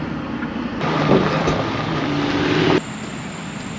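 Steady road and engine noise heard inside a Ford pickup's cab while driving. About two and a half seconds in, it gives way to a quieter, even outdoor background.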